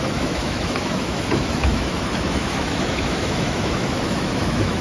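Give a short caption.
Steady rushing of a waterfall and stream, with a few light footfalls on wooden steps.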